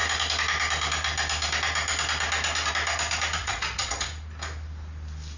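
Ratchet of a hand-crank winch on a bow tillering tree clicking rapidly and evenly, about ten clicks a second, as the drawn bow is let back down. The clicking stops about four seconds in.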